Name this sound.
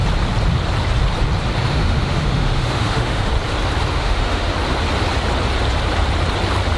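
water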